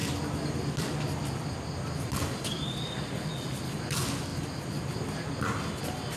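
A volleyball being struck during a rally: five sharp slaps of hands and forearms on the ball, one to two seconds apart, the loudest about two seconds in.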